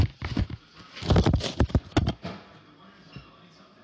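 Close handling noise at the microphone: a rapid run of sharp knocks and rubbing as a hand works the small magnet and magnetic slime against the recording device. It is loudest over the first half and dies down after about two and a half seconds.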